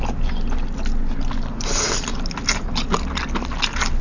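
Close-up eating sounds: noodles being slurped and chewed, a run of small mouth clicks, with a longer hissing slurp about two seconds in.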